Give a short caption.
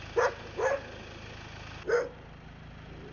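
Dog barking.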